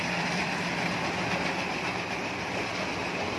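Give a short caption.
Iseki HC80 rice combine harvester running steadily while cutting rice.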